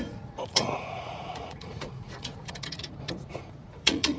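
Torque wrench tightening a 19 mm brake caliper bracket bolt: quick ratchet ticking, with a few loud sharp clicks, the wrench clicking as it reaches its set torque of 88 lb-ft.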